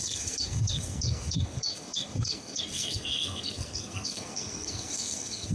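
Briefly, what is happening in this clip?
Songbirds singing.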